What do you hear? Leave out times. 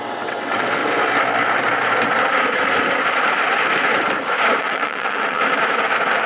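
A FIRST competition robot's electric drive train running hard, close up: motors and gearboxes whirring steadily as the wheels roll over a tile floor.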